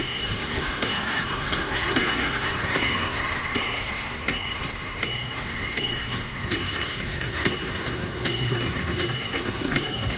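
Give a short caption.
An American Flyer S-gauge toy train running on metal track.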